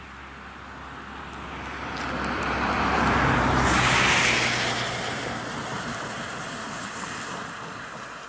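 A car passing by: tyre and engine noise that builds for about four seconds, peaks around the middle, then fades away.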